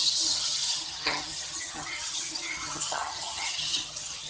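Spatula stirring paneer cubes into thick, bubbling gravy in a non-stick kadai, with a steady sizzling hiss and a few light knocks of the spatula against the pan.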